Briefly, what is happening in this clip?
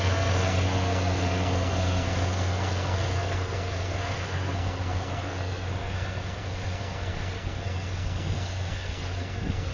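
Kubota combine harvester at work cutting rice: its diesel engine and threshing machinery running with a steady low hum.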